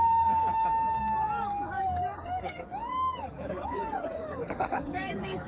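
A woman's long, high-pitched shout of "wow" in amazement, held for nearly three seconds, followed by shorter excited exclamations over the chatter of a crowd around her.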